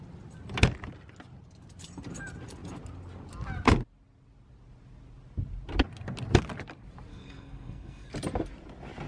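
Keys jangling while a car door is unlocked and opened: a series of sharp clicks and knocks from the door handle and latch, the loudest about half a second in and about three and a half seconds in.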